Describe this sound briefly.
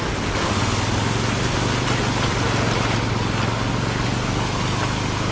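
Ocean surf washing up and draining back over the sand in a steady hiss.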